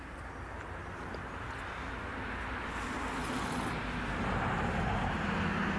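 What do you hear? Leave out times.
Engine noise of an approaching vehicle, a low steady hum under a wider rush, growing gradually louder throughout.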